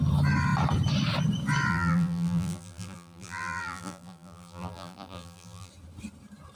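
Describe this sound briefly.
Dry cement block crumbled and rubbed between the hands into loose powder.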